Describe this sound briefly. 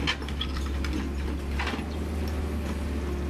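CAT 304E CR mini excavator's diesel engine running steadily while the hydraulics work the boom and bucket. A dozen or so sharp knocks and scrapes come from the steel bucket biting into soil and stones.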